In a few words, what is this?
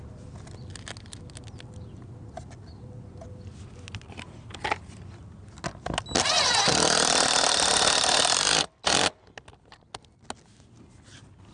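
cordless drill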